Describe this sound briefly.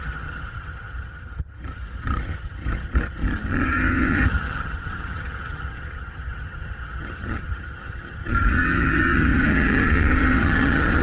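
Dirt bike engine revving hard and shifting up, its pitch climbing in several steps before easing off, over and over as it rides the track. Wind rushes over the helmet-mounted microphone.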